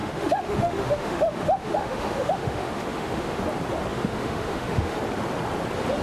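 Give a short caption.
Fast-flowing muddy stream rushing steadily.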